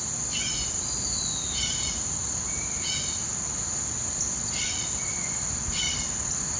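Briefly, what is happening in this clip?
Late-summer insect chorus.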